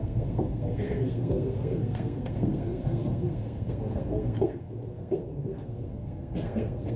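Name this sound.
billiard balls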